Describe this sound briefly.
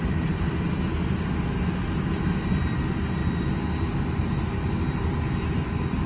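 Tracked combine harvester cutting crop: a steady mechanical drone with a faint high whine over it.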